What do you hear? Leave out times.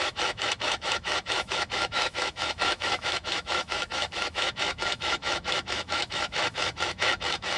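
P-SB11 spirit box sweeping through radio stations.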